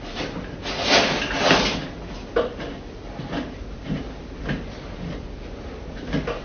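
Metal scraping followed by several short clunks as a heavy rear PTO gear case is shifted against a garden tractor's transaxle and its mounting bolts are started by hand.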